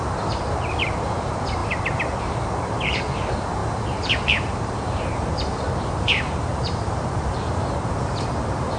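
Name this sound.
crow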